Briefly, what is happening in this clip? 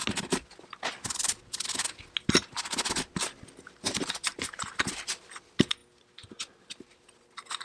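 Disassembled steel parts of an antique brace-wrench multi-tool being wiped with a cloth rag and set down, with irregular clinks and rubbing.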